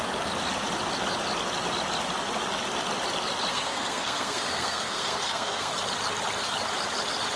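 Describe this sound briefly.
River water flowing, a steady rushing noise.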